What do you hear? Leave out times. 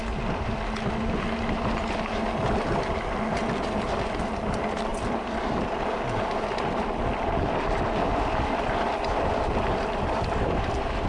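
Wind buffeting the microphone while riding a Senada Drifter 750 W hub-motor fat-tyre electric bike over a dirt trail, with a steady hum from the hub motor under power and scattered clicks and rattles over the rough ground.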